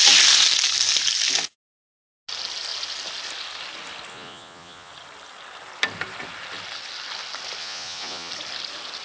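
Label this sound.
frying oil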